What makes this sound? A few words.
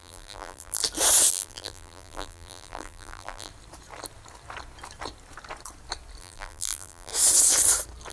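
chewing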